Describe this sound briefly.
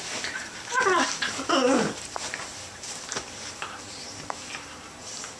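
Two small dogs play-wrestling, giving short sliding whines and grumbles several times.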